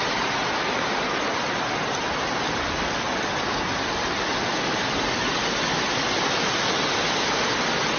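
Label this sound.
floodwater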